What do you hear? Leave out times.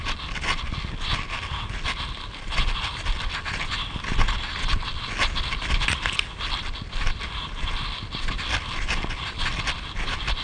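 Snowshoes crunching and scraping on snow in a steady walking rhythm, over a constant hiss.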